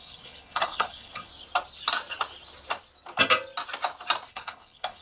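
Irregular metallic clicks and clinks as battery cable ring terminals and terminal bolts are handled and fitted onto battery posts, with a few quick runs of clinks in the middle.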